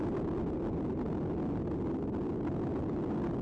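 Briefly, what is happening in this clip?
Loud, steady wind buffeting on the microphone of a camera flying under a paraglider wing.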